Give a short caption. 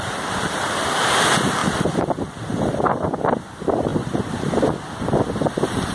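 Wind buffeting the microphone in uneven gusts, over ocean surf washing against a rocky shore.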